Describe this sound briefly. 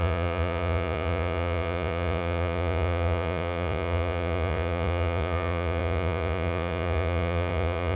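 Aquarium air pump humming steadily, an even electric buzz made of several steady tones that does not change.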